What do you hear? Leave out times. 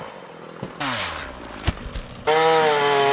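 Gas chainsaw revving up and dropping back to a low idle.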